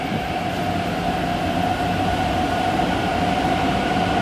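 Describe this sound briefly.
MTR TML C-train electric multiple unit pulling out along the platform, its traction motors whining and rising a little in pitch as it speeds up and grows louder.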